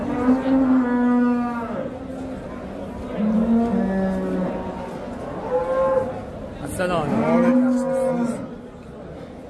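Cattle mooing: about four long calls, one after another, the first near the start and the last, a long one, near the end.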